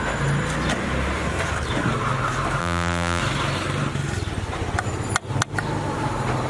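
Cotton candy machine running, its spinning head giving a steady low hum and whir while a metal rod stirs the sugar inside it, with a few sharp clicks of the rod against the metal head.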